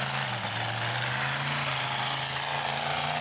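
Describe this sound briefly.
Monster truck engine revving hard, its pitch climbing and dropping several times as the throttle is worked, over a dense noisy roar.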